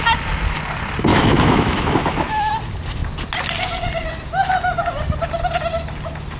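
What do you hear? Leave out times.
A dog giving high, wavering whines and yelps while it runs an agility course.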